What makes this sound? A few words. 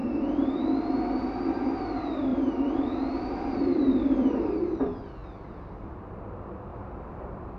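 power drill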